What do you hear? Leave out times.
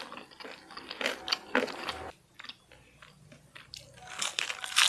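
Close-miked chewing of a mouthful of food, in a run of soft strokes.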